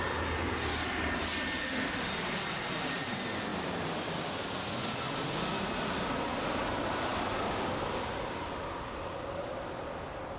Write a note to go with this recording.
a landing plane flying over and traffic passing by.